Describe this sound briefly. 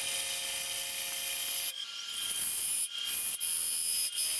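Bowl gouge cutting the inside of a large pecan bowl spinning on a wood lathe: a steady hissing scrape of the tool on very hard, dry wood during a finishing pass.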